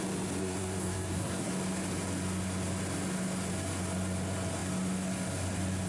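Kubota DC70 Pro combine harvester working as it cuts and threshes flattened rice: a steady diesel engine drone under a constant hiss, with no change in pace.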